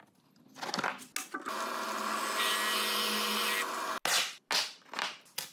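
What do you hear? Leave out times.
Workshop sounds of wood being worked.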